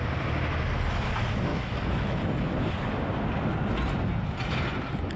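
Wind buffeting the microphone of a camera mounted on a moving bicycle, a steady loud rushing, with a few faint knocks in the second half.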